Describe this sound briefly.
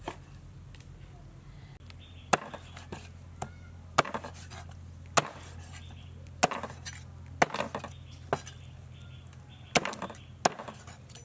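Meat cleaver chopping raw chicken into pieces, through the bone, on a thick round wooden chopping block.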